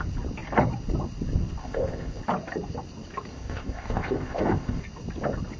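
Small waves lapping and slapping against the hull of an aluminum fishing boat in irregular splashes, over a steady low rumble of wind on the microphone.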